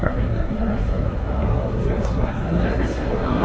berlin: kottbusser tor - the city, the country & me: balcony nearby café kotti
night ambience
the city, the country & me: may 16, 2013